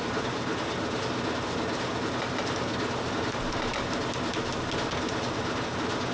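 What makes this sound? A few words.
machine hum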